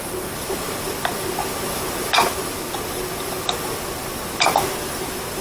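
Small scattered clicks and taps of hands working the fitting on a plastic hand-held sandblaster gun, with two louder clicks about two and a half and nearly four and a half seconds in. A faint steady hum runs underneath.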